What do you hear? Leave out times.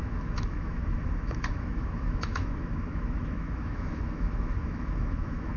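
Steady low hum and whir of an old laptop running, its hard drive failing and noisy. Faint single clicks come now and then as menus and settings are clicked open.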